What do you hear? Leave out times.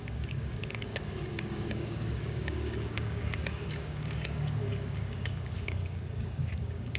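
Two cats crunching dry kibble, a scattering of irregular short crisp clicks, over a steady low rumble.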